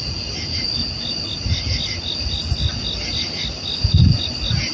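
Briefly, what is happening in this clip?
Night insects such as crickets calling.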